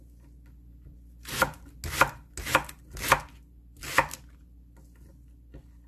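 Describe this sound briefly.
Chef's knife chopping thick Korean green onion into rounds on a wooden cutting board.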